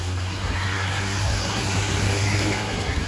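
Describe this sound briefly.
Steady low hum of a motor vehicle engine running over street noise.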